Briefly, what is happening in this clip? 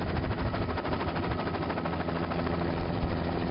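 Aircraft engine droning steadily, heard from on board, with a stack of steady tones over a constant rushing noise.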